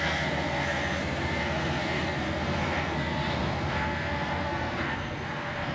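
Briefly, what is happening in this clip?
Caltrain passenger train with its MP36PH-3C diesel locomotive at the rear, passing close and moving away.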